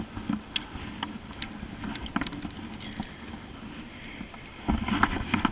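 Light clicks and knocks of fishing gear being handled on a plastic sit-on-top kayak, with a cluster of louder knocks about four and a half seconds in as the paddle and rod are shifted against the hull.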